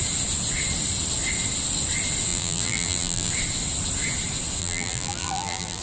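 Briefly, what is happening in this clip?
Tropical rainforest ambience: a steady high-pitched insect drone.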